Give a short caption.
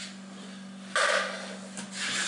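A small fridge being handled.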